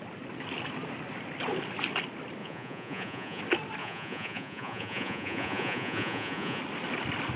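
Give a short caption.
Small waves washing and trickling over shell-covered rocks, a steady wash of seawater with a few small splashes.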